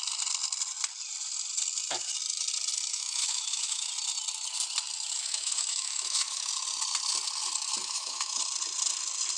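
Small solar-powered electric motor of a toy boat running its plastic propeller: a steady high buzz with a light rattle.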